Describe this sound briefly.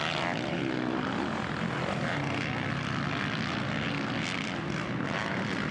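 Several motocross dirt bikes running on a dirt track, their engines revving up and easing off so the pitch keeps rising and falling, with one bike often louder than the rest.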